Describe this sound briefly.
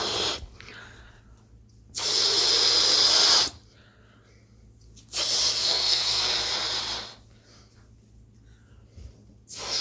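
A person blowing breath into a latex balloon to inflate it.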